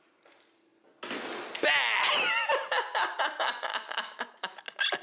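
A woman laughing and shrieking in high, swooping bursts, starting suddenly about a second in.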